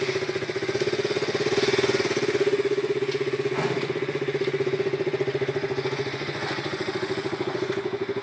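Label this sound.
engine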